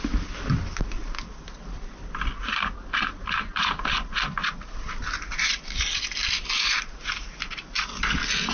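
Fire being lit in a mud stove's firebox: a run of short scratching strokes, about three a second, then a longer rustling hiss with one sharp click, as the kindling is struck alight and catches.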